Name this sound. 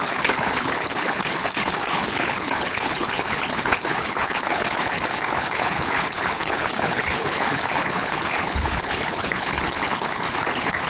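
applause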